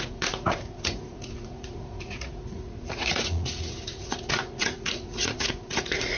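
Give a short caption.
A deck of tarot cards shuffled by hand.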